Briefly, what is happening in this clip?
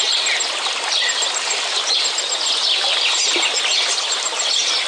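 Birdsong: many small birds chirping in quick, overlapping short calls throughout, over a steady soft wash of rippling water.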